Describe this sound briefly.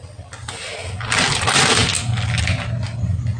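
Thin plastic sheet crinkling and rustling under the hands, with small clicks and taps as a lid is pressed through rolled-out rice papad dough and the cut rounds are lifted.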